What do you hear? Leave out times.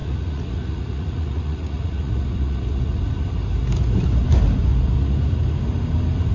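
Car cabin noise while driving: a steady low rumble of engine and tyres on the road, with the engine note gliding up a few times as the car picks up speed.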